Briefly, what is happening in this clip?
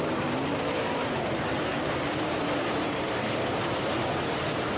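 V8 engines of dirt-track modified race cars running at speed around the oval, several at once, their pitch rising and falling as they lift and get back on the throttle through the turns.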